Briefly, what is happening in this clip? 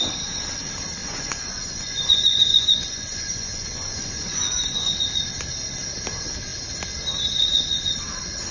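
Tropical forest insect chorus.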